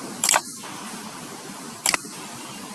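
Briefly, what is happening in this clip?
Computer mouse button clicks.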